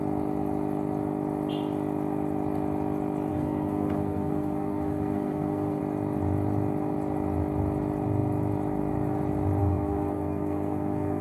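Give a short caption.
Aquarium pump humming steadily over faint water noise.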